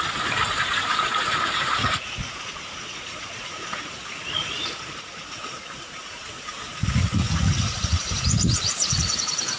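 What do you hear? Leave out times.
Outdoor field ambience. A steady hiss gives way to a quieter stretch with a couple of short bird chirps and a high trill.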